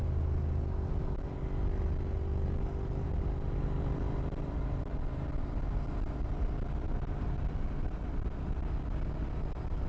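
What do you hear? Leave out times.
Royal Enfield Interceptor 650's parallel-twin engine running at cruising speed, under heavy wind noise on the microphone.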